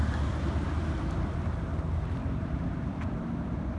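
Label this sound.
car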